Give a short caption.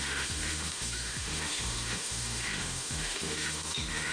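Sliced onions sizzling as they fry in hot mustard and soybean oil in a pot, with a spatula stirring through them.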